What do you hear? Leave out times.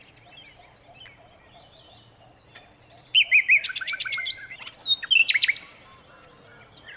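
Songbirds singing outdoors.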